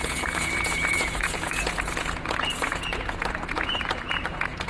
kottbusser damm, schönleinstr. - berlin marathon
28.09.2008 9:15
berlin marathon, km 16, kottbusser damm
28 September 2008, 09:15